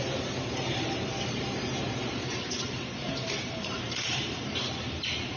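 Steady kitchen background noise with a low hum, a few light clicks and clinks in the second half, and a short louder burst of noise near the end.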